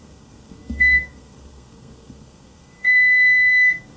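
Continuity buzzer of a UNI-T UT195DS multimeter beeping as its probes touch pins on a circuit board. There is a brief blip about a second in, then a steady beep from about three seconds in. The steady beep signals a near-zero-resistance connection between the probed points.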